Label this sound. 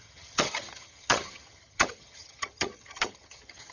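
impacts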